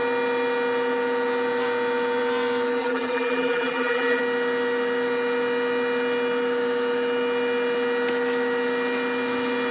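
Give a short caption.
Router at full speed with a steady high whine, chamfering the edge of an acrylic sheet.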